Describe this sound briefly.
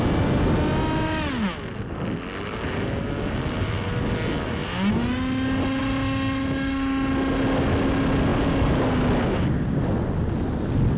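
Onboard sound of a Skyfun electric RC foam plane in flight: wind rushing over the camera microphone with the motor and propeller whine.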